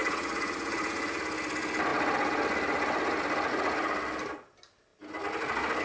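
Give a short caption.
Scroll saw running as its blade cuts a Manchurian walnut block.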